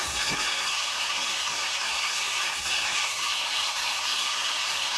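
Steady machine noise: a loud, even whoosh with a low hum and a couple of faint falling whines.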